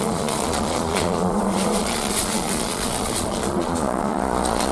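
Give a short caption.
Steady background hum of road traffic, with faint, slowly wavering engine drone and no distinct single sounds.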